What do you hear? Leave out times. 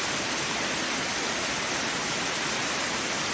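River water flowing, a steady, even rush with no breaks or changes.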